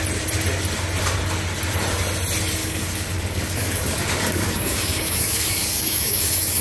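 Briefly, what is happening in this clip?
Freight train of steel grain hopper cars rolling past at close range: a steady rumble of the wheels on the rails.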